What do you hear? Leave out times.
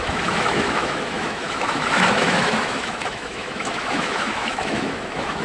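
Sea waves washing against a rocky shore in a steady wash of noise.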